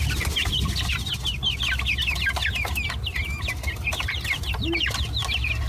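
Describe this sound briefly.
A flock of young chickens cheeping continuously, many short downward-sliding peeps overlapping, as they crowd the feeding trough at feeding time. A steady low hum runs underneath.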